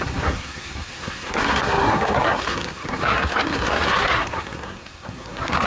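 Strong typhoon wind gusting through leafy trees, the rustle swelling and easing three times, with the wind buffeting the microphone underneath.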